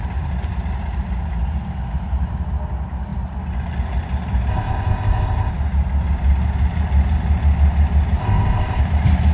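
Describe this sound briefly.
Diesel locomotive engine rumbling.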